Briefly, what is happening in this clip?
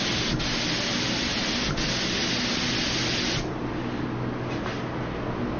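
HVLP spray gun spraying pre-catalyzed lacquer: a loud airy hiss in three passes.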